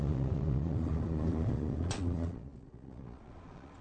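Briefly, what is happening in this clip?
Old Berlin S-Bahn electric trains rolling slowly through the depot tracks.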